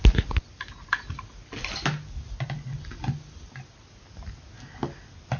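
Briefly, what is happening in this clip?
Light clicks, knocks and rustles of a plug-in AC adapter and its cable being handled and the adapter pushed into a mains extension socket.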